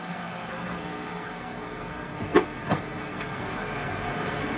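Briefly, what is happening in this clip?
Large water-cooled circular stone saw running and cutting through a rough stone block, a steady grinding machine noise with water spray hissing.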